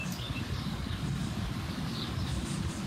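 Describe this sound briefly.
Small birds chirping in short, scattered calls over a steady low rumble, with a few sharp clicks.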